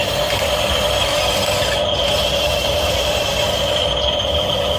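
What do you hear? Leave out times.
Small electric gear motors of a radio-controlled toy excavator running with a steady whine as the arm and bucket are worked.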